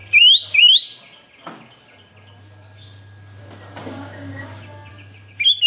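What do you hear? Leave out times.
Sooty-headed bulbul (kutilang) calling in loud, clear whistled notes.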